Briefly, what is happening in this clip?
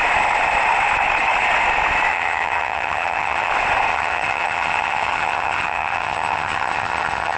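Electric motor and propeller of a 1.2 m HobbyKing P-51 Mustang RC model whirring as the plane rolls away down the runway, fading steadily with distance.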